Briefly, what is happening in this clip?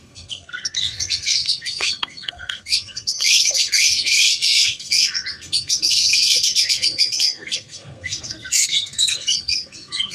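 A flock of African lovebirds, peach-faced and Fischer's, chattering with dense, high-pitched chirps.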